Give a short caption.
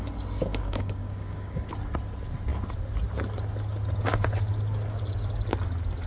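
Scattered light clicks and ticks at irregular intervals over a low steady rumble.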